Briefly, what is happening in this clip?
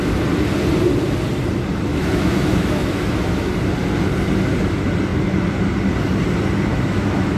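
Steady running noise of an MTR Tung Chung line K-Train, heard inside the carriage while the train travels between stations.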